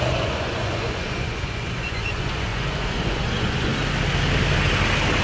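Car engines idling in a stopped traffic jam: a steady low hum under a wash of road noise as a bicycle passes close by the queued cars.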